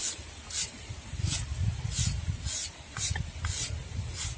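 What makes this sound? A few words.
knife scraping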